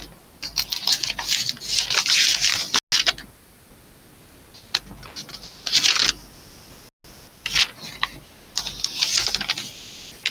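Computer keyboard being typed on in several short bursts of quick key clicks, with pauses between them.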